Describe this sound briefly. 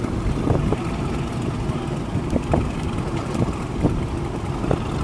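English Electric Class 37 diesel locomotive D6700, with its V12 engine, working hard under load, heard from an open carriage window as a steady low running noise with wind buffeting the microphone. Scattered sharp clicks from the wheels on the track run through it.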